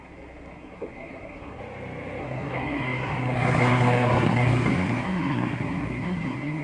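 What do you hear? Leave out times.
A motor vehicle passes by.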